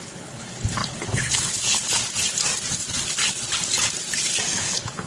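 Water running and splashing into a container in a kitchen, with small knocks and clatters throughout.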